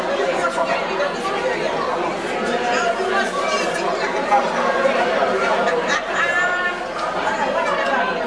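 Crowd chatter: many people talking at once in a large hall, their overlapping voices blending into a steady babble with no single voice standing out.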